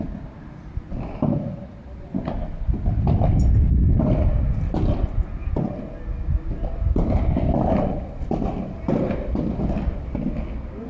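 Padel ball being struck back and forth with solid padel rackets during a rally: a series of short hollow pops, about one a second.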